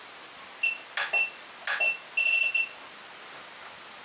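Wanptek TPS605 bench power supply's front panel beeping as its buttons are pressed to set the current limit: single short high beeps, then several in quick succession near the end, with two sharp clicks in between.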